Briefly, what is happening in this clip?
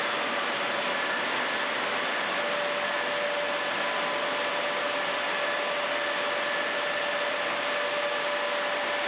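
Car wash drying blowers running steadily: a loud rush of air with a high fan whine held on several steady tones.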